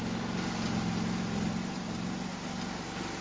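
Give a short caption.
Argo HDI 8x8 amphibious ATV's Kohler diesel engine running steadily as the tracked machine crawls through swamp water.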